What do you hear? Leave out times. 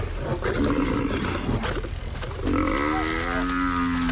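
African buffalo bellowing in distress as lionesses hold it down.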